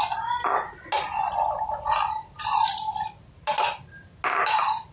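Kitchen utensil clinking against bowls: about three sharp clinks, one about a second in and two near the end.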